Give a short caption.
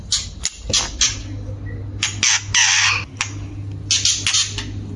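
White-rumped shama giving harsh chattering calls: quick runs of rattling notes.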